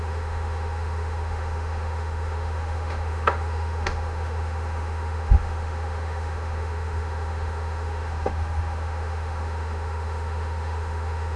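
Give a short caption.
Steady electrical hum over the video call's audio, with about nine short clicks and knocks scattered through it.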